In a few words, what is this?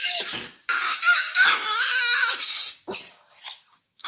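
dog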